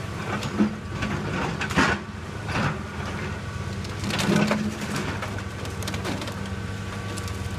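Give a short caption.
Excavator engine running steadily while its bucket tears at the roof and eaves of an old brick building, with irregular crunches and cracks of breaking timber and masonry.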